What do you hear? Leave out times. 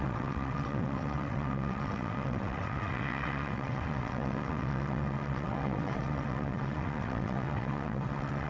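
Running sound inside a JR East E353 series electric train's motor car: steady traction motor and IGBT-VVVF inverter whine over the rumble of wheels on rail, with a few brief knocks.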